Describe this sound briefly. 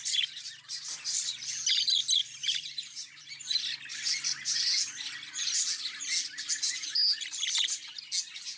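Budgerigars chirping and squawking in a dense, continuous chatter of many short high calls, over a faint low hum.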